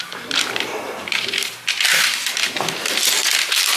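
Baking paper rustling and crinkling as hands move and lift the sheets, with many small crackles; faint at first, louder from about halfway in.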